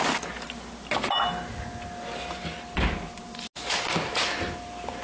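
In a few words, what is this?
kitchen utensils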